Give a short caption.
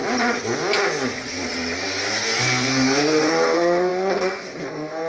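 Rally car engine revving hard.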